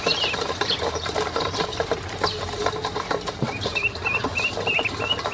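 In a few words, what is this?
duckling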